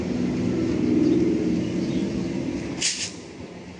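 Indian Railways suburban EMU train passing at speed, its wheels and coaches loudest about a second in and fading as the end of the train goes by. A short, sharp hiss about three seconds in.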